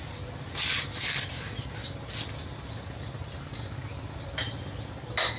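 A few short rustles, the strongest about a second in, with a faint high insect whine underneath that breaks off now and then.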